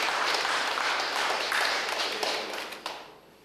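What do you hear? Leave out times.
Audience applauding.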